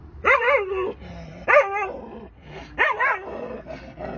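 Dog barking from inside a car, three loud barks about a second apart, then a quieter drawn-out growl near the end. It is a guarding reaction to someone pretending to strike its owner.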